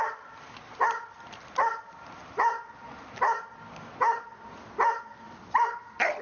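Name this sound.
dog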